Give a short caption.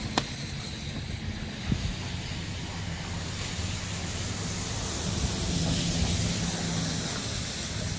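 A car engine running steadily, with a low hum under a constant hiss.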